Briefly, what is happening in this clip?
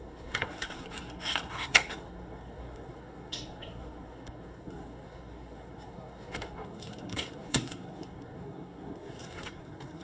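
Fillet knife cutting through fish and clicking and scraping against a hard cutting board, in scattered taps and scrapes over a low steady hum.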